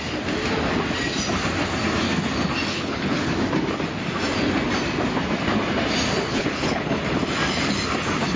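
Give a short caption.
Freight train cars (loaded centerbeam lumber flatcars and boxcars) rolling past at close range: a steady rumble of steel wheels on rail with continual clatter and clicks from the trucks and rail joints.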